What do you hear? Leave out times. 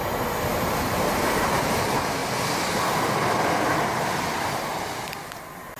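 A train passing through the station, its wheels running on the rails.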